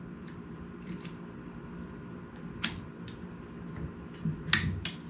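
Short sharp clicks of plastic and metal parts as a blade is fitted onto the head of a Ryobi cordless oscillating multitool. The clicks are scattered, with the loudest about two and a half seconds in and a quick cluster near the end.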